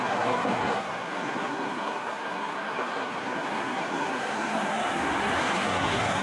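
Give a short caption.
Diesel engine of a 2007 Spartan Gladiator fire engine pulling away and accelerating.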